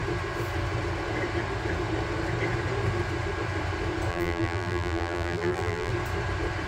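Sunlu Terminator 3 3D printer running a print: stepper motors whirring with a warbling tone as the print head and bed move, over a steady hum from its fans.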